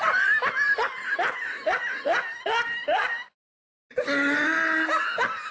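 Laughter: a string of short ha-ha pulses, about three a second. It stops dead about three and a half seconds in and starts again half a second later.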